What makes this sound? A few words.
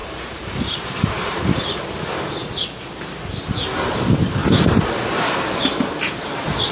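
dough slapping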